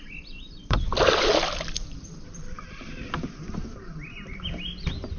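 A hooked smallmouth bass splashing at the surface beside the boat: one short splash about half a second in, with faint high chirps around it.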